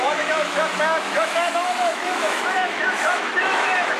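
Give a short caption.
Several hobby stock race cars' engines racing around a dirt oval, their pitch rising and falling over and over as drivers get on and off the throttle through the turns. The engines of the pack overlap without a break.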